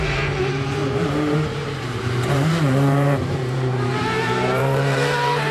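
Suzuki Swift's four-cylinder engine running at high revs under load through a slalom, the revs dipping and picking up again briefly twice as the driver lifts between turns.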